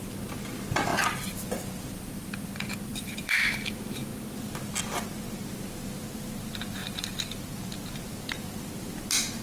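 Hands working on an ASUS ROG Strix Arion M2 NVMe SSD enclosure with a small screwdriver make scattered small clicks, taps and scrapes of metal and plastic parts. The sharpest clack comes about three and a half seconds in, and another comes near the end.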